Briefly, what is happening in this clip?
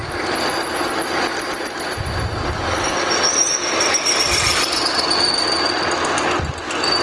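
Metal lathe running while a 31/64-inch twist drill is fed from the tailstock into a spinning cast iron pulley blank. It is drilling the centre hole one size under half an inch, ready for a reamer. Steady machine and cutting noise.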